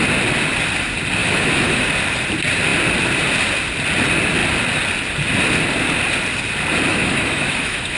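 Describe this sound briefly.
Dragon boat paddles pulling through the water of an indoor paddling tank, the splashing and churning swelling with each stroke at a training rate of about 40 strokes a minute.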